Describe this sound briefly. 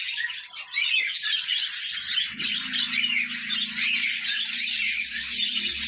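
Many budgerigars chattering together, a dense continuous mass of overlapping high chirps.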